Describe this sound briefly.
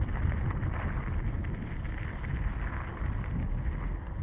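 Mountain bike rolling fast down a gravel track: heavy wind rush on the microphone over the rumble of tyres on loose gravel, with scattered small rattles and clicks.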